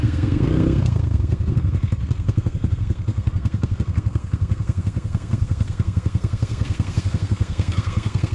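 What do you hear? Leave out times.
Enduro dirt bike engine running steadily under way on a trail ride.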